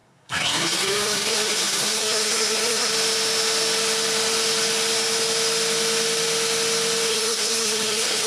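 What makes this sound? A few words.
belt sander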